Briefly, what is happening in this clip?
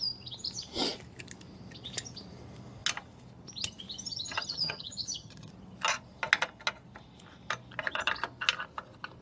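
Irregular metallic clicks and taps of hand tools working the kickstart lever off a 50cc scooter's engine side cover. Birds chirp in short bursts throughout.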